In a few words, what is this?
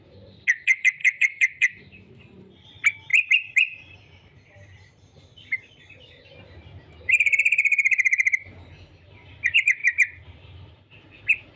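bulbul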